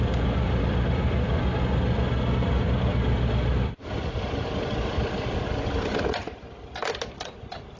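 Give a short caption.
Car engine idling steadily, with scattered crackles and clicks as its tyre rolls slowly over a plastic toy.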